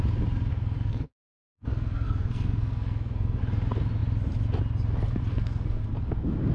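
Three-wheeled motorcycle's engine idling steadily, with a brief complete dropout a little over a second in.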